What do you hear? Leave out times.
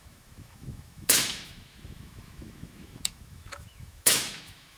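Suppressed LWRC M6A5 SPR rifle with a YHM Phantom suppressor, firing 77-grain 5.56 mm rounds.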